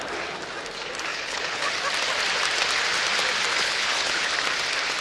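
Large theatre audience applauding with laughter, a dense steady clapping.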